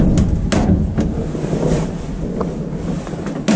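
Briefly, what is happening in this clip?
Handling sounds.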